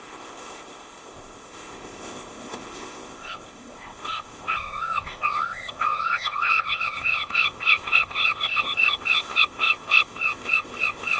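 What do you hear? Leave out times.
Waves breaking and washing against a rocky shore.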